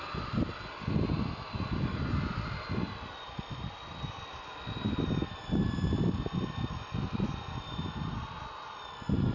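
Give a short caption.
Corded electric rotary polisher running steadily as its buffing pad is worked over a boat's painted hull, with a high whine that drifts slowly up and down in pitch as the load on the pad changes. Irregular low rumbles swell and fade throughout.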